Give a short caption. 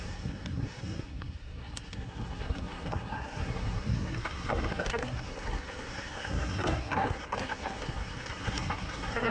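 Mountain bike rolling down a rough dirt trail: the tyres rumble over the ground and the bike rattles and knocks over roots and bumps, with wind buffeting the camera microphone.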